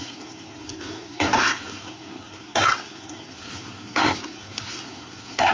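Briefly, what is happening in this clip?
Paneer cubes frying in olive oil in a frying pan with a faint sizzle.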